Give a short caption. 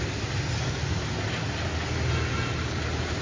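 Steady rain on a wet town street, a constant hiss, with the low rumble of traffic and engines running under it.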